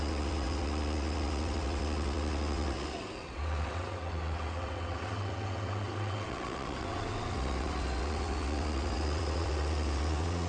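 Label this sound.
diesel engine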